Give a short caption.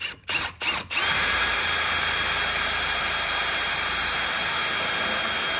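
Power drill with a step drill bit boring into the plastic of a GMC grille emblem: three short blips of the trigger.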